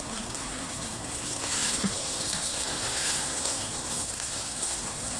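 Green-onion pancakes (buchimgae) frying in oil on a large round griddle: a steady sizzle, with the metal spatula scraping and tapping on the griddle, the sharpest tap near the end.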